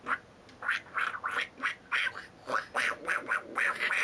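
A person's voice making a quick, uneven run of short non-word vocal sounds, about two or three a second, growing denser near the end.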